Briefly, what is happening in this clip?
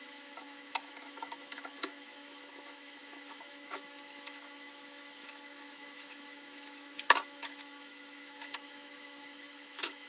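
Irregular clicks and light knocks of wood and hand tools being handled.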